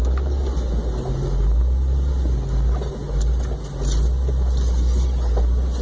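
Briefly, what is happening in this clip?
Off-road vehicle's engine running low and steady as it crawls over a rocky trail, with scattered sharp knocks and rattles from the vehicle jolting over the rocks.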